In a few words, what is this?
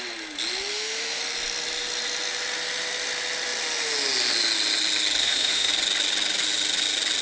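angle grinder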